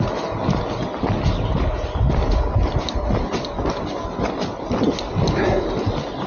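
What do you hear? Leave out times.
Footsteps on a dirt forest trail: irregular soft steps and light knocks, with occasional bumps from the camera being handled.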